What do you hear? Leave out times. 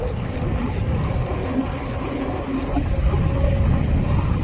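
Wind buffeting the microphone of a handlebar-mounted phone, with the rumble of mountain bike tyres rolling on asphalt.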